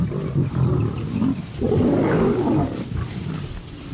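Lions growling and snarling in a squabble over food at a kill. The louder, harsher snarl comes about two seconds in, then dies back to low growls.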